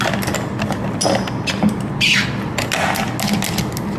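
Ice and the metal of a stainless steel insulated water bottle clinking and knocking as the bottle is handled and its lid is screwed on, with a brief hiss a little after two seconds in.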